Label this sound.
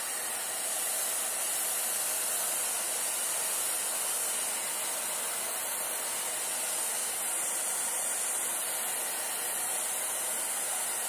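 hair dryer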